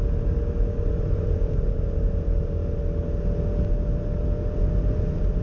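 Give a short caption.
Alfa Romeo Stelvio's 2.0-litre turbocharged four-cylinder engine under full acceleration, heard inside the cabin. The revs climb and fall back at each upshift of the eight-speed automatic, the shifts coming further apart as speed builds. It settles into a long, slowly rising pull at high speed, with wind and tyre noise growing underneath.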